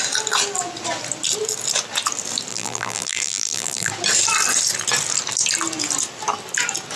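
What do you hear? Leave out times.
Close wet eating sounds of rice and dal eaten by hand: fingers squelching as they mix and scoop the rice, and chewing, made up of many small wet clicks.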